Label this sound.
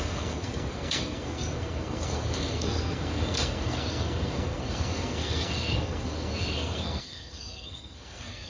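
birds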